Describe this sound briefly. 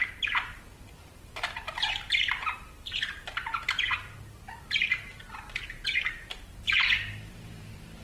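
Budgerigar chattering in a quick series of short chirps and squawks.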